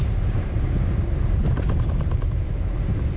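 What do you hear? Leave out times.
Steady low rumble of wind buffeting the microphone and road noise from a camera riding on a moving bicycle, with a few brief clicks and faint street sounds.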